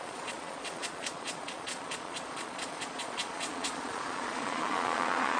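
Gray squirrel gnawing on a piece of fruit: a run of sharp, irregular clicks, two or three a second, that stop about three and a half seconds in. A broad rush of noise builds and grows louder toward the end.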